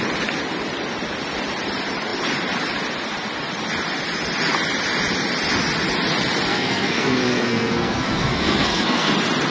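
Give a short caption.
Strong sea surf breaking on and washing over rocks: a continuous rush of water with several louder surges as bigger waves break.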